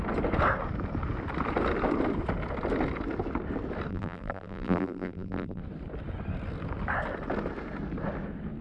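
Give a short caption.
Wind buffeting the microphone over tyre noise from a Cube Stereo Hybrid 160 e-mountain bike riding a rough trail.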